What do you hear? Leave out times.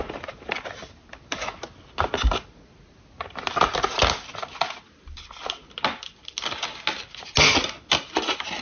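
Cellophane shrink wrap being torn off a plastic CD jewel case: irregular crackling and crinkling bursts with sharp clicks of the hard plastic case.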